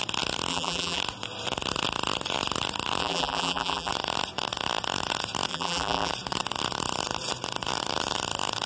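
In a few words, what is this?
welder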